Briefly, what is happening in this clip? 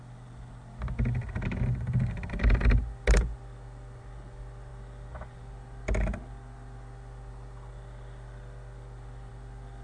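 Steady electrical hum with several faint steady tones.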